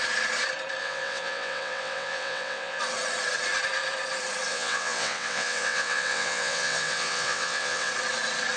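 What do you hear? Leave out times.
Homemade table saw driven by a salvaged water-pump motor, its blade running with a steady whine while wooden strips are ripped through it.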